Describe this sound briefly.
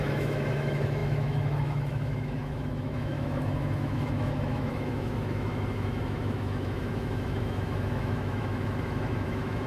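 Tractor's diesel engine running steadily under load while it pulls a row-crop cultivator through the soil, heard from inside the cab. The hum holds a constant pitch.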